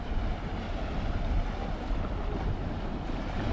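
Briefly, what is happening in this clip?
Sea waves washing onto the shore.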